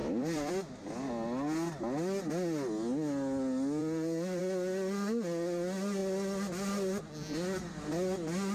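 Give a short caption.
85cc two-stroke motocross bike engine revving hard, its pitch climbing and falling off over and over as the rider works the throttle and shifts through the gears, heard up close from the rider's helmet camera.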